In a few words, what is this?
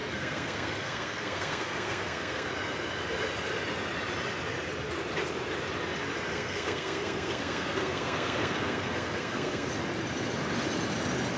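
freight train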